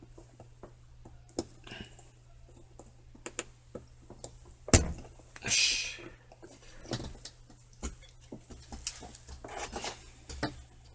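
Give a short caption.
Small metal hand tools clicking and scraping against the parts of a Marryat MR7A fly reel's spool shaft while a retaining ring is pried off.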